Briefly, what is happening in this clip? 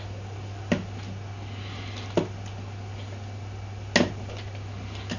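Scattered small plastic and metal clicks and taps, about seven in all.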